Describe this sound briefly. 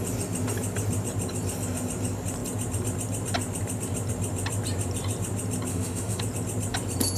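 Steady background hum, low with a high thin whine above it, under occasional soft clicks of chewing.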